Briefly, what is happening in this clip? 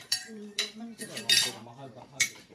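Metal spoons and forks clinking and scraping on ceramic plates while eating, with several sharp clinks.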